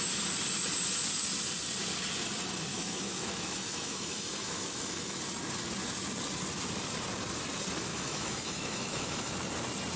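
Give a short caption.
Bell 412 helicopter's twin PT6T turboshaft engines spooling up on the ground as the rotors wind up to speed.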